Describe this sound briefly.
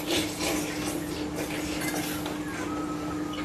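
A metal spoon scraping and clinking in a stainless steel bowl while eating.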